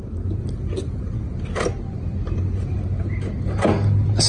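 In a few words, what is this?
metal hardware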